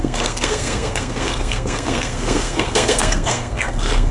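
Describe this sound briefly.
People chewing mouthfuls of Special K Original cereal flakes in milk: a continuous, irregular run of short crisp crunches.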